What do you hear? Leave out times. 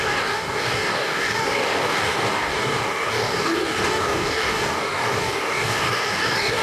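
Container freight train wagons rolling past close by: a steady rumble of wheels on rail, with repeated clicks as the wheelsets run over the rail joints.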